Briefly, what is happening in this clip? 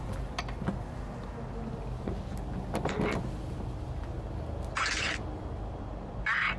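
Necrophonic spirit-box app playing through a phone's small speaker: scattered clicks over a steady low drone.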